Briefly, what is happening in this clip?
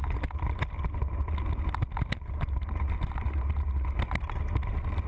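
Mountain bike rolling along a dirt trail, heard from a camera clamped to the handlebars: a steady, loud low rumble of wind and vibration, with frequent small knocks and rattles as the bike goes over bumps.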